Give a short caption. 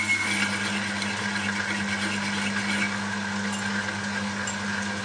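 Metal lathe running steadily while boring out the bore of a small steel change gear held in the chuck.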